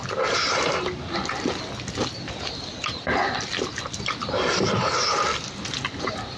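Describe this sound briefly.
A person chewing mouthfuls of rice and smoked pork eaten by hand, with irregular mouth noises and occasional sharp clicks.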